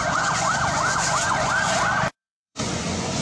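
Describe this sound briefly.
A loud chorus of cicadas in the trees.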